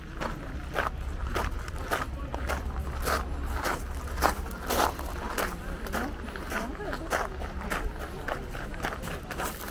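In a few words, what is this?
footsteps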